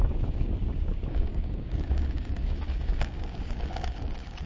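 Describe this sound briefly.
Wind noise on the microphone of a camera moving along a dirt mountain-bike trail: a steady low rumble with frequent small knocks and rattles from the rough ground.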